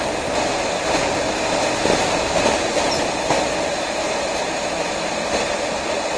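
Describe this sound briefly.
Land Rover Defender driving, with steady engine, drivetrain and tyre noise and a whine held at several pitches.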